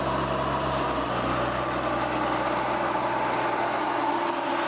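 Tractor engine running steadily while driving a Tifone Vento air-blast electrostatic sprayer with a 28-inch fan, which blows a dense, even rush of air carrying the spray mist through the orchard rows. A steady whine sits over the noise throughout.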